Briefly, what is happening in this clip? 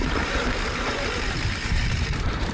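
Mountain bike riding down a loose, dry dirt trail: wind buffets the action camera's microphone while the tyres crunch over the dirt and the bike rattles over bumps.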